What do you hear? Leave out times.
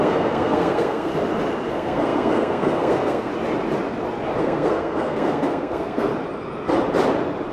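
New York City subway trains, R160A and R32 cars, pulling out of the station and picking up speed past the platform, their wheels clattering over the rail joints.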